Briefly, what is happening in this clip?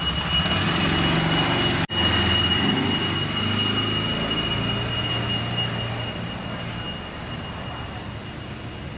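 An engine running at a steady speed, with no revving.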